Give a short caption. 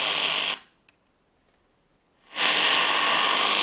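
Grundig Satellit 650 shortwave receiver's speaker giving out static and hum tones while being tuned through the longwave band.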